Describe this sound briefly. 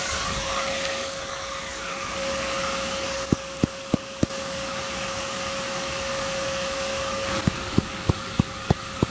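Shop vacuum running steadily with a constant whine, its hose sucking yellow jackets from the entrance of a ground nest.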